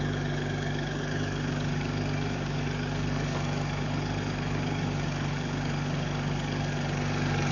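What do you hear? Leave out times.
BMW M340i's turbocharged 3.0-litre B58 inline-six idling steadily, breathing through a newly fitted do88 carbon-fibre cold-air intake.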